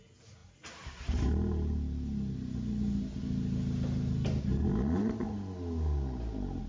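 Audi S3 8V's 2.0 TFSI turbocharged four-cylinder, breathing through an aftermarket Milltek exhaust, starting up about a second in, after a click, and settling into a steady idle. The throttle is blipped, a quick rise and fall in pitch, about five seconds in and again near the end.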